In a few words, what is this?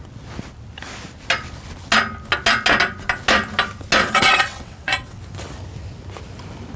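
hammer, drill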